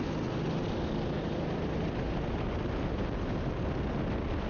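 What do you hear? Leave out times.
Racing kart engine running hard on track, heard from the onboard camera mounted on the kart, with wind noise over the microphone.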